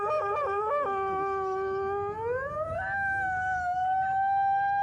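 A performer's exaggerated theatrical wail of weeping: a warbling cry that breaks up and down in pitch for about the first second, then a long held note that slides up about two and a half seconds in and holds at the higher pitch.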